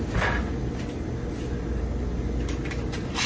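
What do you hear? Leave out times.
Baking tray of fries set down and handled on the stovetop.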